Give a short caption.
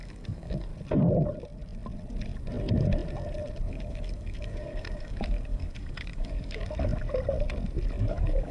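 Underwater sound heard through an action camera's waterproof housing: a steady rush of water with scattered crackling clicks.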